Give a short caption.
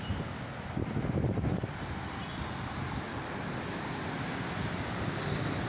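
Street traffic: cars and vans passing close by, engine and tyre noise swelling and fading over a steady city din.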